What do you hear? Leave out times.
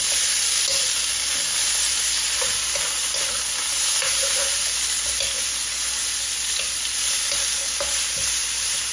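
Chicken feet with onion and ginger sizzling in oil in a nonstick wok while a wooden spatula stirs them, with frequent light knocks and scrapes of the spatula on the pan.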